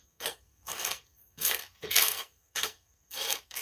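Loose plastic LEGO bricks clattering against each other and the wooden tabletop as hands rummage through a pile of pieces, in about seven short bursts.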